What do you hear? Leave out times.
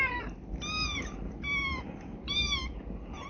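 Newborn kittens mewing.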